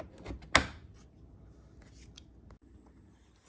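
Hard plastic wheel-well trim being handled: a few light clicks and knocks, with one sharp knock about half a second in, then quiet.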